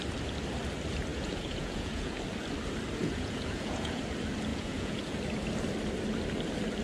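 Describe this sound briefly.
Steady, even rushing of water, with no break or change.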